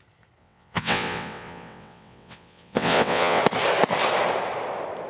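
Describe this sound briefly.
Consumer fireworks going off.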